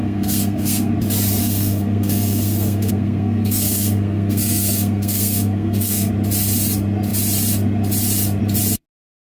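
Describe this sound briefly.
Airbrush spraying clear coat in many short bursts of hiss, a few held longer, over a steady low hum.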